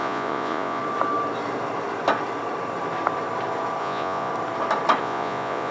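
Steady hum of a kitchen room with a few faint steady tones, broken by a handful of brief light clicks or knocks, about two seconds in and again near the end.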